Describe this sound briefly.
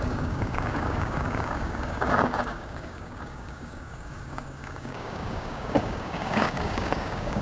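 Wheels rolling over a rough, gravelly trail: a steady crunching rush with frequent knocks and rattles.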